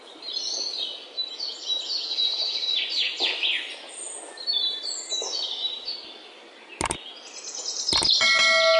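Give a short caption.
Birds singing and chirping.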